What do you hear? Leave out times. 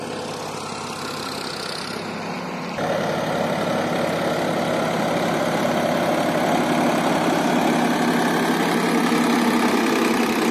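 Sonalika DI 35 tractor's three-cylinder diesel engine running steadily under load while driving a rotavator through the soil.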